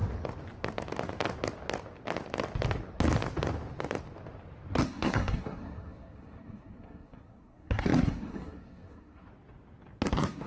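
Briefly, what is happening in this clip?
Aerial fireworks display: a rapid barrage of shell bursts with crackling, packed close together for most of the time.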